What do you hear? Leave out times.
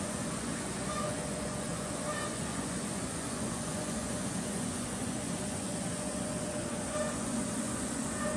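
Machinery running steadily: an even low rumble and hiss with a faint hum through it, and a few brief faint high tones scattered here and there.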